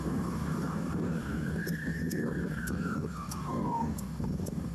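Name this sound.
siren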